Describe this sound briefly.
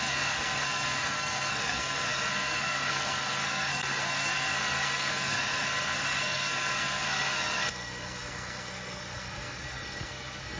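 Steady aircraft engine noise on a ship's flight deck, a low hum under a high whine.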